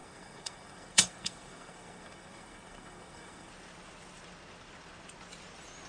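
A sharp click about a second in, with two fainter clicks just before and after it and a few faint ticks near the end, as a plastic snap-off craft knife is worked against a steel rule to score paper fold lines with the back of the blade; otherwise faint steady hiss.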